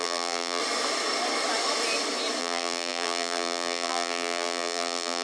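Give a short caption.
Steady rushing noise of a hawker stall's high-pressure gas burner firing under a soup pot, unbroken throughout.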